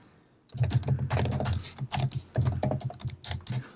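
Quick typing on an Apple Magic Keyboard: a fast run of keystrokes that starts under a second in and goes on almost to the end.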